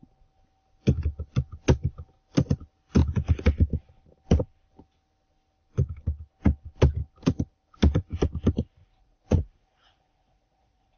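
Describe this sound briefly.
Typing on a computer keyboard: quick runs of keystrokes in several bursts with short pauses between, ending in a single keypress.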